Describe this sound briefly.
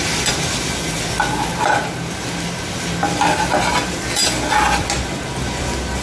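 Flat metal spatula scraping and knocking against a nonstick kadai as a steamed egg slab is broken up and the pieces are lifted, a dozen or so short scrapes over a low steady sizzle of oil in the pan.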